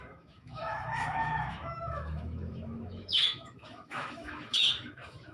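A rooster crows about half a second in, then two short, loud, high-pitched bird calls about a second and a half apart.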